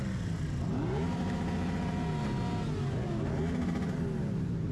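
Motorcycle engine revving: the pitch climbs about a second in, holds for a moment, then drops and rises again.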